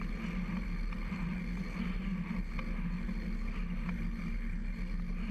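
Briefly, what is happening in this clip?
Recumbent trike rolling steadily along a concrete trail: continuous tyre and drivetrain noise with a low rumble and a steady hum.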